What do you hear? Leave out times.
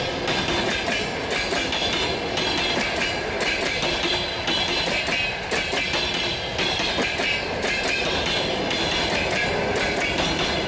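A TEP70 diesel locomotive hauling a passenger train approaches.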